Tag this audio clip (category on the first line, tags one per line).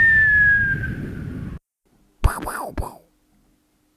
Sound effects > Other
down
Selfmade
fall
falling
falldown